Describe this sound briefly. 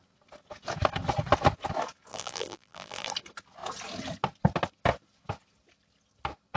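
Hands washing a clear plastic container in a kitchen sink: water sloshing and the plastic rubbing and knocking against the sink in irregular bursts.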